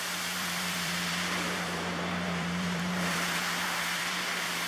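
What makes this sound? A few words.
machinery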